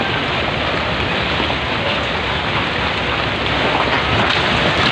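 A steady even hiss. From about four seconds in come sharp crackles and rustles of banana leaves and stalk as the plant is pulled at with a long pole.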